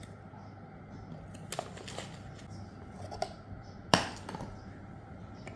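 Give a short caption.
Ceramic bowl of butter knocking and clinking against a plastic kitchen scale and the table as it is handled, lifted off and set down: a series of sharp knocks.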